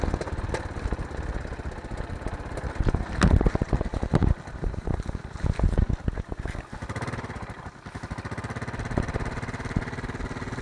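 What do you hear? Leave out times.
A small engine running steadily.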